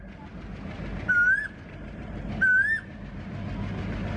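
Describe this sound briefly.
Diesel locomotive hauling a double-stack container train.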